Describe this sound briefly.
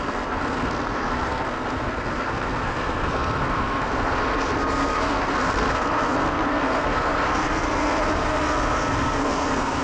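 Wind buffeting an action camera's microphone together with the rumble and rattle of a mountain bike rolling fast downhill over a rough trail.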